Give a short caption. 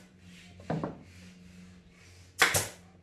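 Pneumatic nail gun driving nails into the plywood panels of a speaker box.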